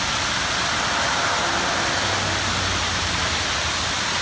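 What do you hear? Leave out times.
Waterfall pouring down a rock face: a steady rush of falling, splashing water.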